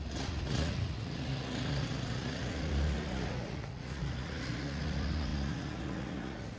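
Low engine rumble of a motor vehicle running nearby, swelling and fading a few times.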